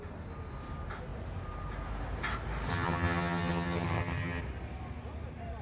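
Coach bus engine rumbling close by, swelling louder toward the middle and then easing off, with a brief hiss of air a little before the middle.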